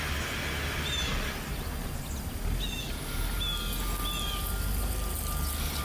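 Electric trolling motor running the small boat, a steady low hum, with a thin steady whine coming in about halfway through. A bird chirps a few times.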